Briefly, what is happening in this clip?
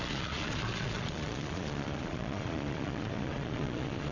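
A Kubota SVL95 compact track loader running a CID 60-inch hydraulic disc mulcher: a steady diesel and hydraulic drone with a humming tone that sags and recovers in pitch as the disc takes load.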